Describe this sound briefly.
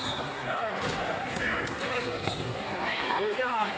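A basketball being dribbled on a hardwood gym floor under steady, indistinct spectator voices and shouts, echoing in a large gymnasium during a game.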